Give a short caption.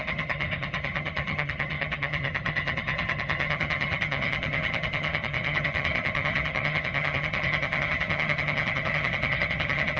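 Oil-fired 3-inch-scale live steam locomotive working a train, its exhaust beating in a rapid, even rhythm.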